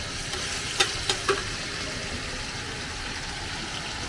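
Mussel pancakes (hoi tod) sizzling in oil on a large flat griddle pan. About a second in, three sharp clinks come from the metal spatulas striking the pan.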